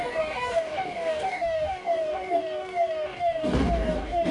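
Siren of a police escort vehicle repeating a short falling sweep about twice a second. A steady tone joins it for about a second midway. Loud rumbling bursts of noise break in near the end.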